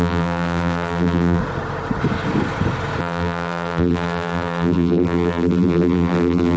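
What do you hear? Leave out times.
Kubota DC-105X combine harvester's diesel engine running steadily, with irregular gusts of wind buffeting the microphone in low rumbles.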